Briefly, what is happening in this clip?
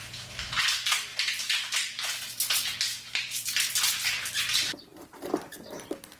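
Handling noise of food being set out on a foil-covered tabletop grill: crinkling plastic packaging and aluminium foil, with clicks of metal tongs. A few light clicks come first.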